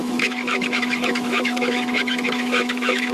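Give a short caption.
Small Suzuki outboard motor running at a steady low speed, with water churning in its wake.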